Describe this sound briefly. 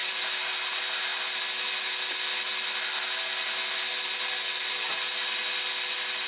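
Metal lathe turning a bar, taking a 1 mm depth-of-cut pass to reduce its diameter: a steady machining whir with several high, steady whining tones.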